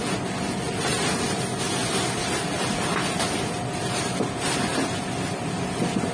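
Steady hiss of room noise with a faint steady hum and a few soft clicks.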